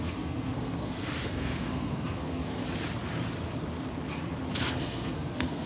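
Steady hiss with a low hum from an open microphone carried over an online voice-chat stream, with a brief louder rush about four and a half seconds in.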